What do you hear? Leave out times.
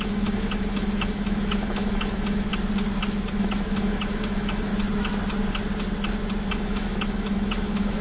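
Steady, evenly spaced mechanical ticking over a continuous low hum.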